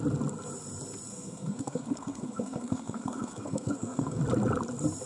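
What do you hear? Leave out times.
Scuba diver breathing through a regulator underwater.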